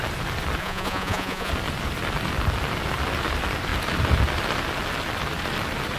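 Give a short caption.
Steady rain falling, with scattered sharper taps of drops.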